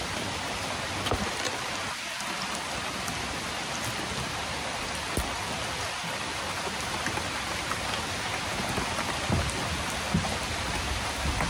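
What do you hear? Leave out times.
Steady rain falling, with scattered sharp taps of single drops.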